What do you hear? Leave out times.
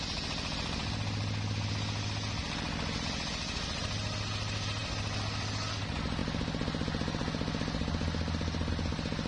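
Homemade table circular sawmill running continuously, its large blade ripping lengthwise through teak logs over the drive's steady drone.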